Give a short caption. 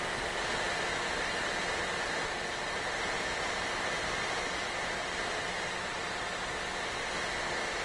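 Steady rush of wind mixed with the drone of a Dynam Hawk Sky foam RC plane's electric motor and propeller, picked up by the onboard camera in flight. A few faint steady tones ride on top of the noise.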